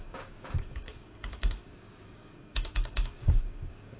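Typing on a computer keyboard: three short bursts of key clicks with dull knocks, the longest near the end.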